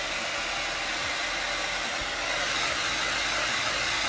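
Handheld hair dryer blowing, a loud, steady rush of air that cuts off suddenly near the end.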